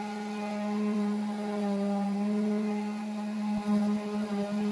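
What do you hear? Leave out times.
Electric random orbital sander running steadily across a primed steel body panel: a loud, even motor hum with a steady pitch.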